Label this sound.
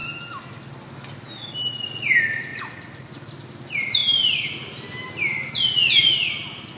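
animal calls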